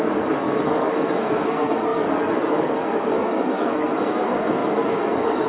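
Steady droning noise with a constant low hum held underneath it and no clear rhythm or breaks.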